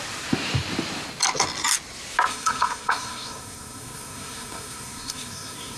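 Light clicks and clinks of wooden chopsticks against ceramic bowls at a meal: a quick cluster of three, then three more ringing clinks about a third of a second apart, bunched between about one and three seconds in.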